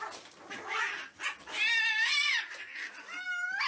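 Domestic cats caterwauling: a long, wavering yowl about two seconds in, then a second, shorter yowl near the end.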